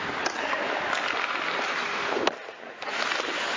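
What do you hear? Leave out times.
Ice hockey rink play: a steady scraping hiss of skates on the ice, broken by a few sharp clacks of sticks and puck.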